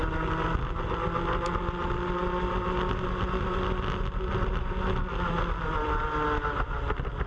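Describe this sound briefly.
Onboard sound of a two-stroke racing kart engine at race pace, its pitch rising on the straights and falling away into the corners, again and again.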